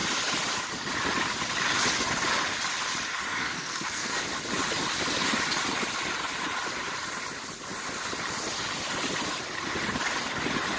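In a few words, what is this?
skis on snow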